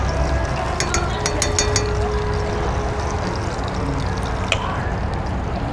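A metal spoon clinking against a stainless steel mixing bowl and pan while mixture is scooped out: a quick run of about six clinks a little over half a second in, and one more near the end, over a steady low hum.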